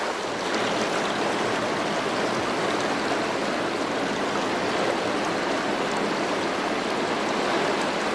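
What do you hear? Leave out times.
Steady rushing of a fast-flowing river.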